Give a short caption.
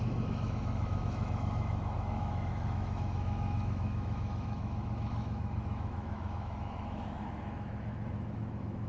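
Union Pacific intermodal freight train rolling past on a bridge, the wheels running steadily over the rails.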